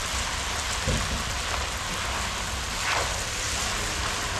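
Chowmein frying in a pot over an open fire: a steady sizzling hiss, with a bump about a second in and a brief scrape about three seconds in as it is stirred.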